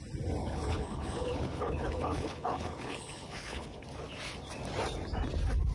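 Puppies and dogs at play making short, quiet vocal sounds, several close together about one and a half to two and a half seconds in.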